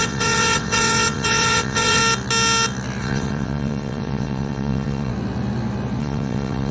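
Skin-resurfacing laser beeping as it fires, about two short beeps a second, six in all. The beeping stops about two and a half seconds in, and a steady low hum carries on.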